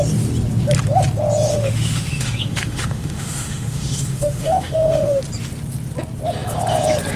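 Zebra dove (perkutut) cooing: four short phrases, each a quick note or two running into a longer coo.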